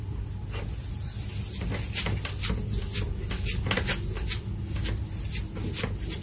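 A dried laver (nori) sheet wrapped round a kimbap roll rustling and crackling under the hands as the roll is pressed and rolled on a plastic cutting board: a string of faint, short crinkles.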